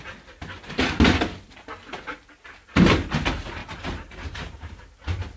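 Belgian Malinois scrambling over wooden crates and boards: a run of knocks and bangs from paws and body hitting the wood, the loudest about two and a half seconds in.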